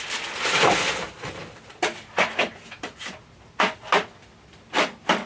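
A plastic bag rustling as a large hard-plastic toy dinosaur torso is pulled from it, then about eight short sharp clicks and knocks, spaced irregularly, as the figure is handled.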